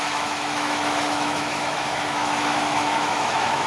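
O gauge model train running along the track, with a steady hum and rumble of its motor and wheels.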